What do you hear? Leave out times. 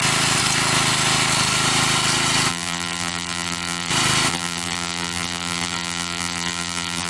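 Craftsman front-tine rototiller's small gas engine running steadily under load while its tines dig through garden soil.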